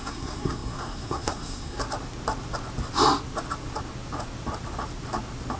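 A pen writing on a sheet of paper: faint, short scratchy strokes as words are written, with one short, louder swish about three seconds in.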